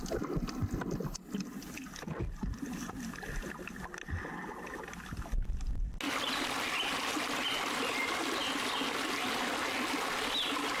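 Underwater recording of water bubbling and sloshing with scattered clicks. About five and a half seconds in it switches abruptly to a steady hiss of rain, with a few faint high bird chirps.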